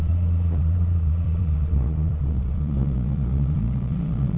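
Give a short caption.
Yamaha MT-09 Tracer's inline-three engine running at a steady road speed, a steady drone whose pitch steps up or down a few times, under a constant rush of wind and road noise.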